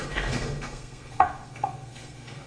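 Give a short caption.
Metal tongs clicking against a metal pot, sharp ringing clicks in loose pairs, as chunks of goat meat are turned while searing, over a steady low hum.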